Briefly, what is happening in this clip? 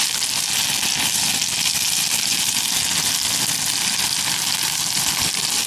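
Fat sizzling steadily in a steel frying pan on a camping stove.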